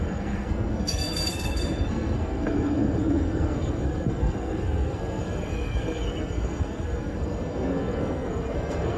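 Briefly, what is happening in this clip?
Vintage streetcar rolling along its rails with a steady rumble, and four brief high-pitched ringing tones over it.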